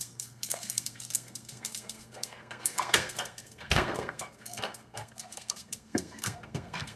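Beagle vocalizing close to the microphone, amid a steady run of quick clicks and scuffs, with two louder dog sounds around the middle. A steady low hum runs underneath.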